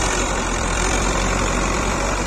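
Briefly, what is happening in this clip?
Belarus 510 tractor's diesel engine running under load as it pulls a rear blade through dry soil. It grows louder as the tractor comes close.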